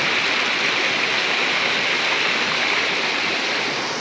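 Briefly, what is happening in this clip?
Shallow mountain stream rushing over rocks and boulders: a steady, full rush of water.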